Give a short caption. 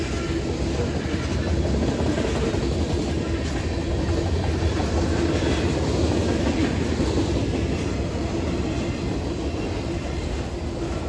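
Freight cars of a manifest train rolling past: a steady, loud rumble with the wheels clattering over the rail.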